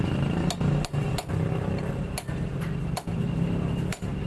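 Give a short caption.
Hammer striking a steel punch set against a sheared exhaust stud in a motorcycle cylinder head's exhaust port: about seven sharp metallic blows at an uneven pace, over a steady low drone.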